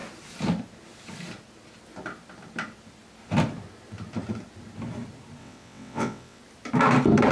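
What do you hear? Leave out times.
Cat pawing and scratching at the screw-top lid of a Gamma2 Vittles Vault plastic pet-food container: irregular knocks and scrapes of plastic.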